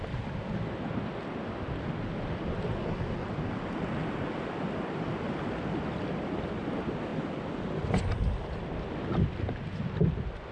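Steady wind and sea noise, with a few sharp knocks near the end, the loudest about ten seconds in.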